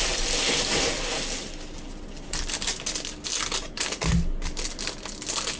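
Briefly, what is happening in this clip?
Foil trading-card pack wrappers crinkling and tearing as packs are ripped open by gloved hands.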